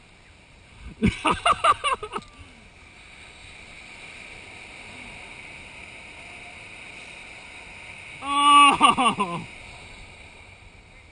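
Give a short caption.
People's voices over steady wind and surf noise.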